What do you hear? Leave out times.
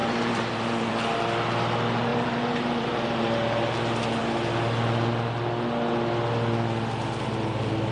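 Toro TimeCutter zero-turn mower with a bagger attached, engine running at one steady speed with the blades engaged as it sucks up leaves off the lawn.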